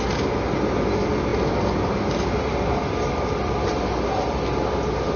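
Steady distant rumble of the four jet engines of the Boeing 747 Shuttle Carrier Aircraft carrying the space shuttle Discovery as it flies past low.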